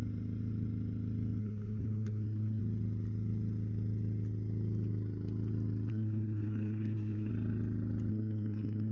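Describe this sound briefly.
Honda Civic's engine idling steadily, a loud, even low hum from the exhaust.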